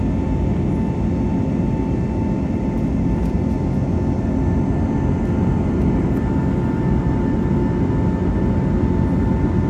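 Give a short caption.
Cabin noise of an Airbus A321neo climbing just after takeoff, heard inside the cabin beside the engine: a steady, dense rumble from its Pratt & Whitney PW1100G geared turbofans with a constant hum riding over it.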